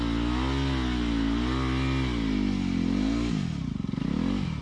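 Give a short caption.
Adventure motorcycle engine revved over and over as it is worked out of deep mud.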